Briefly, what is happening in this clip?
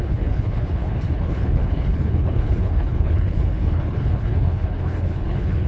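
Steady road and engine rumble of a car driving along, heard from inside the cabin.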